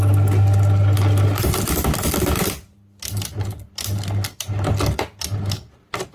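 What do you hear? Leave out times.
Electric paper shredder's motor running as its cutters chew through thin plastic sheets and wires from an old DVD player, with a dense rapid clatter over the motor hum.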